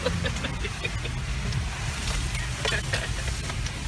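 Cabin noise of a Toyota Prado driving slowly along a muddy dirt track: a steady low rumble of engine and tyres. There are a couple of sharp knocks a little after two and near three seconds in.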